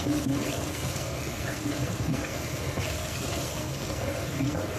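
Kitchen faucet running steadily into a stainless steel sink, the water splashing as a dog is rinsed under it by hand.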